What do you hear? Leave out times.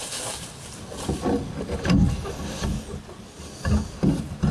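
A wooden board and a small cast-iron bell on its bracket being handled and set against each other on a pickup's bed liner.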